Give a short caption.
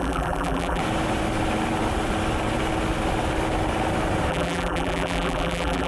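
Tractor engine running steadily while towing a wide end-tow field roller, with the rolling rumble of the rolls over cultivated ground; the sound stays even throughout.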